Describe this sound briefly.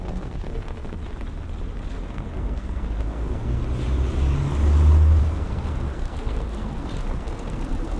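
Street noise in steady rain: a constant hiss of rain and wet-road noise.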